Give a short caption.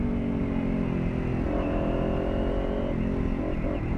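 Kawasaki Ninja 400's parallel-twin engine running on the move, its pitch rising and falling with the throttle, over a low wind rumble.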